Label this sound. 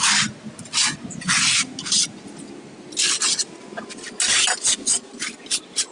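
trowel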